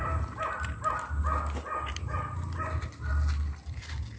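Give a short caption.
Pruning shears clicking and snipping at a luffa stem, with low handling rumble.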